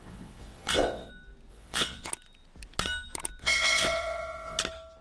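Steel targets struck by rifle fire: about six sharp clangs roughly a second apart, each followed by the plate ringing. One strike near the end rings for about a second.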